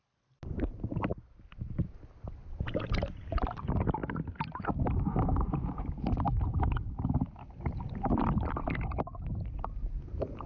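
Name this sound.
water splashing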